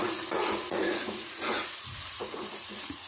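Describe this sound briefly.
Egg frying in oil with onions and green chillies in an aluminium kadai, sizzling steadily, while a metal ladle stirs it and knocks and scrapes against the pan several times.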